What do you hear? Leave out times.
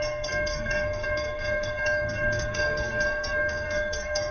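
Railroad grade-crossing warning bell ringing continuously with evenly repeated strokes, over the low rumble of an approaching train.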